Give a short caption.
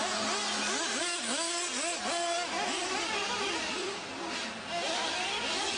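Several nitro RC monster truck engines (small two-stroke glow engines) racing at once, their pitches overlapping and rising and falling constantly as the throttles open and close.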